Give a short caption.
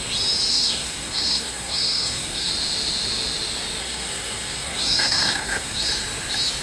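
Minmin-zemi cicadas (Hyalessa maculaticollis) in the tree singing their repeated pulsing 'min-min-min' phrases.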